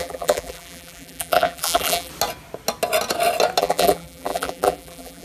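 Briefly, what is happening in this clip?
Steel needle-nose pliers clinking and scraping against a metal binder ring mechanism as it is pried apart: a long run of irregular sharp clicks and knocks.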